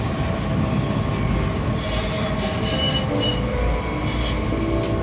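Running noise inside a moving tram: a steady rumble of wheels on rails with faint motor whine, and short high wheel squeals about two and a half to three and a half seconds in.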